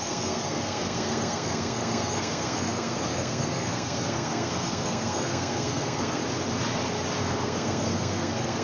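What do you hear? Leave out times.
Corn puffed ring roasting and processing machinery running with a steady, even noise and a constant hum.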